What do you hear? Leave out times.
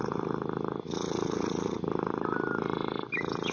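Cat purring loudly and steadily.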